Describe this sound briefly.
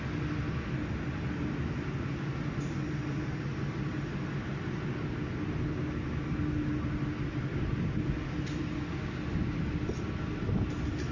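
1 kW handheld laser welding machine switched on and idling, its cooling fans and water chiller giving a steady low hum.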